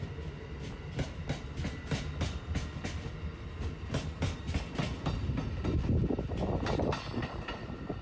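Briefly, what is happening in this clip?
Amtrak passenger train with an ex-Metroliner cab car rolling past.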